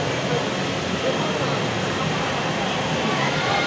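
Steady background noise with faint, indistinct chatter of voices.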